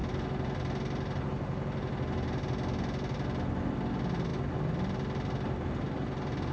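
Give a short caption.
Rally car engine heard from inside the cabin, idling steadily.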